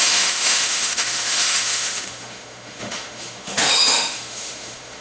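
Latex gloves rustling as they are peeled off and balled around metal utensils, then, about four seconds in, a single clink with a short ring as a metal fork and spoon are dropped into the sink.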